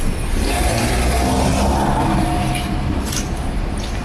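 A car driving past close by, its engine and tyre noise swelling to a peak about halfway through and then fading away.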